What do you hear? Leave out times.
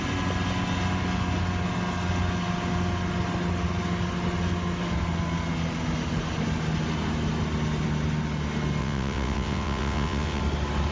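1975 Evinrude 70 hp two-stroke outboard motor running with the boat under way.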